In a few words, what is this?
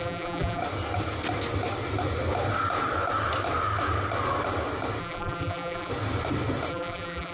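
ticking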